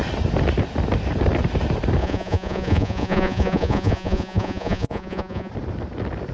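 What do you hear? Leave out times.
Mangla Lakshadweep SF Express passenger train running at speed: rumble and clatter of the wheels on the rails under heavy wind buffeting on the microphone.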